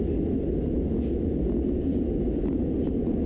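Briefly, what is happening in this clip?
An 81-740/741 Rusich metro train running at speed through a tunnel, heard from inside the driver's cab as a loud, steady rumble.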